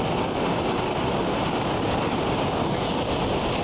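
Hand-held Japanese tezutsu bamboo-tube fireworks spewing fountains of fire, giving a loud, steady, deep rushing noise with no breaks.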